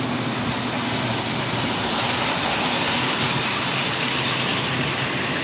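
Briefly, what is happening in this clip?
O gauge model trains running on three-rail track.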